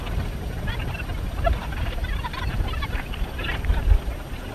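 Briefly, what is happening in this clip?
Wind rumbling on an action-camera microphone carried by a runner, with the jostle of running across grass and faint short, scattered higher sounds.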